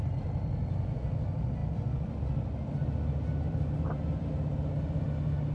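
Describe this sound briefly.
Harley-Davidson V-twin engine running steadily at low speed, a constant low rumble heard from the rider's seat.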